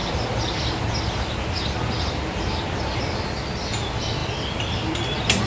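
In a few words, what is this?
bird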